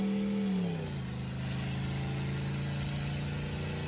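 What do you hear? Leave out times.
Small-block Chevy 350 V8 heard from inside the Blazer's cab as it accelerates.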